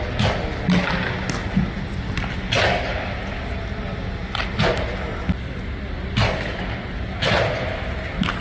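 Baseballs smacking into leather gloves, about ten sharp pops at uneven intervals during a throwing and fielding drill, ringing out in a large indoor hall.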